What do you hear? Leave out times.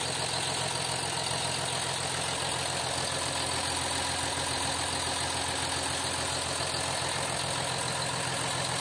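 Scania K113CL coach's rear-mounted 11-litre inline-six turbodiesel idling steadily.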